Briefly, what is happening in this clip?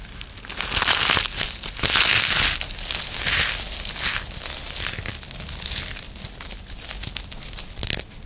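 Dry, crispy recycled soap shavings being squeezed, crushed and rubbed between the fingers.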